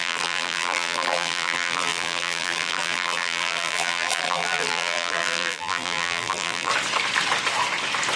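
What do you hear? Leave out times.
Oil sizzling steadily in a frying pan, with many small crackles and pops.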